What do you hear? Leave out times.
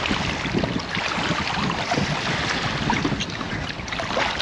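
Water splashing and sloshing at the boat's side as a tarpon is held in the water for release.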